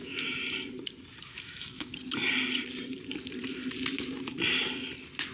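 Wet squishing and tearing of meat as a monkey carcass is bitten and pulled apart with the teeth, in short bouts with scattered sharp clicks, over a steady low hum.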